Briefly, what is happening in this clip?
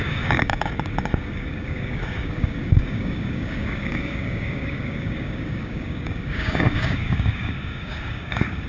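Rushing air buffeting the camera's microphone during paraglider flight: an uneven, gusty rumble with a few sharp knocks.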